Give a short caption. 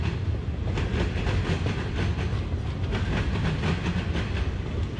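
Freight train cars rolling past: a steady rumble of steel wheels on rail.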